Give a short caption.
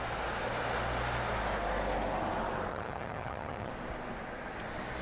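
A car passing on the road.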